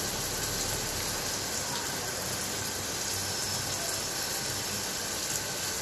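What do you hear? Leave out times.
Mutton simmering in a clay handi over a gas flame, a steady hiss without breaks.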